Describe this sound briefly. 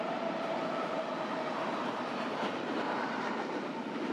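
BNSF intermodal freight train rolling past close by, its wheels clattering steadily over the rails.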